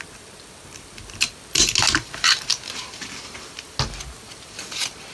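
Crop-a-Dile hole punch punching through a paper moth cutout on a plastic View-Master reel: a sharp crunching snap about one and a half seconds in, with crinkling handling around it, then a single click a couple of seconds later.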